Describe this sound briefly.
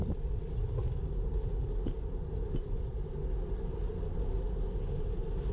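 Steady rumble and rattle from riding a bicycle on the road, with scattered small knocks throughout.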